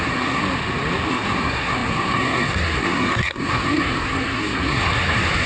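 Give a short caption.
Kawasaki SX-R 800 stand-up jet ski's two-stroke twin, fitted with a TBM dry pipe and Novi carburetors, running hard and rising and falling in pitch as the throttle is worked, over the rush of water spray.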